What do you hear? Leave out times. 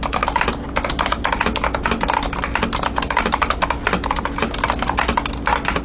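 Typing on a Dustsilver D66 65% mechanical keyboard with Gateron Brown tactile switches.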